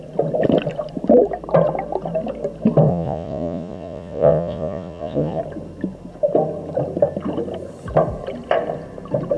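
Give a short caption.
Water heard underwater through a submerged camera's housing: a muffled, gurgling wash with frequent irregular soft knocks and clicks.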